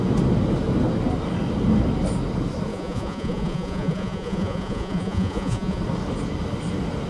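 Metro train running through a tunnel, heard from inside the car. Wheels on rails give a steady low rumble, with faint brief high squeaks now and then, and the rumble eases slightly about two and a half seconds in.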